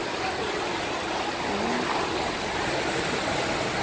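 Small sea waves washing onto a sandy beach: a steady rushing surf noise.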